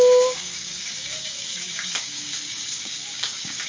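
A cat mouthing and chewing at a cloth, with scattered soft wet clicks over a steady hiss.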